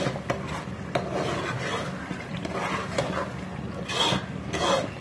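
Metal spoon stirring and scraping thick, cooked-down tomato paste against the sides and bottom of a metal cooking pot, in irregular scraping strokes with a few clicks of metal on metal. Two louder scrapes come near the end.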